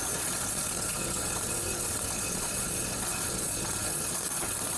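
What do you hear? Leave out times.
Small power tool running steadily at a constant pitch.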